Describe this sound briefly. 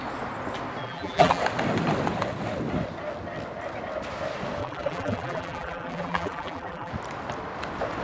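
A swan taking off from the river.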